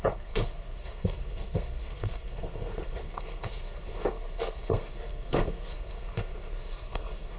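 Hands kneading soft youtiao dough in a baking dish: irregular soft thuds and slaps as the dough is pressed, folded and knocked against the dish, with one louder knock a little before five and a half seconds in and another near the end.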